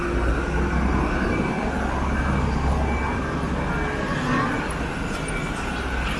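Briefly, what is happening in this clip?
City street ambience at a busy crossing.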